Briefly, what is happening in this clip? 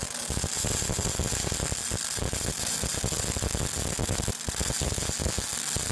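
MAG welding arc running on a carbon steel butt weld: a steady, continuous crackle with no breaks.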